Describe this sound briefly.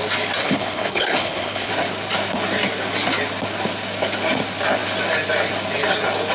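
Puff puff dough balls frying in oil in a small electric deep fryer: faint, scattered crackling of the hot oil.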